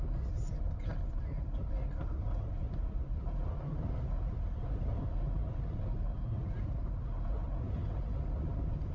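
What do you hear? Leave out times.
Steady low rumble of a car's engine and tyres on a rough, patched road, heard from inside the cabin.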